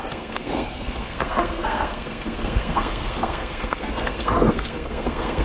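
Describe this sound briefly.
Riding noise from an electric mountain bike on a rough trail, heard from a chest-mounted camera: a continuous low rumble with scattered rattles and clicks.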